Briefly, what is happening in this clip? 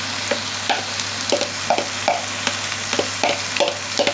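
Fried rice sizzling in a nonstick frying pan as a spatula presses and stirs it.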